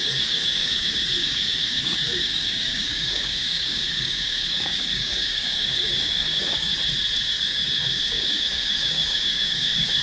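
Steady, high-pitched chorus of insects chirring without a break.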